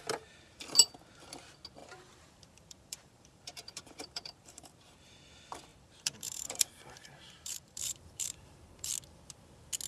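Scattered metallic clicks and clinks of hand tools and rusty suspension parts being handled, with two sharper knocks about half a second in and a denser run of clicks in the second half.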